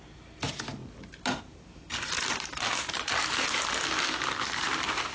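Two sharp knocks, then a plastic bag of shredded cheese crinkling and crackling steadily for about three seconds as it is handled.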